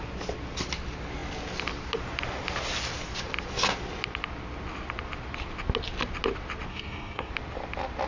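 Irregular small clicks and taps, a few of them sharp, over a steady faint hiss.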